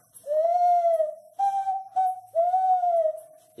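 Handmade wooden zabelê bird call (pio) blown by mouth, giving three long, low whistled notes that imitate the zabelê tinamou. The first and last notes rise and fall slightly, and the middle one is held level and a little higher.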